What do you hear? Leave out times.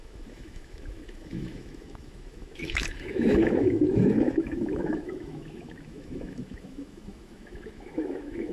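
Sea water sloshing and gurgling around a camera held at the surface as it dips under and breaks through, with sharp splashes and clicks scattered throughout.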